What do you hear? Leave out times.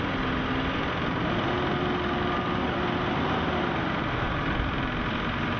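A Claas Jaguar self-propelled forage harvester chopping maize alongside a Case IH Optum tractor hauling a silage trailer. Heavy diesel engines run steadily under load, with an engine's pitch rising and falling in two long swells.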